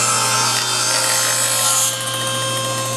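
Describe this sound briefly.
Table saw running with its blade cutting a quarter-inch channel through a wooden block.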